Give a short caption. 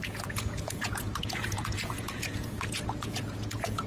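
Small, irregular splashes and drips of water as a pug puppy paddles in a swimming pool while held up by hand, over a faint low hum.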